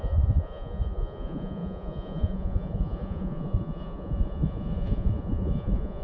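Small electric RC plane's motor whining steadily overhead, its pitch shifting slightly about two seconds in, over an uneven low rumble of wind on the microphone.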